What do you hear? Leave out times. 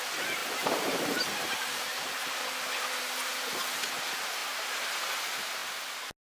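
Wind blowing across the microphone over open sea, with the faint steady drone of a distant speedboat engine underneath.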